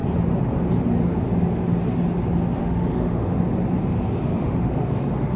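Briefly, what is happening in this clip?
Steady low rumble and hum of roadside traffic and stall machinery.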